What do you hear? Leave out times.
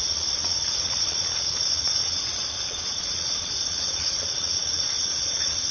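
A steady night chorus of jungle insects: several high-pitched trills layered together and holding constant.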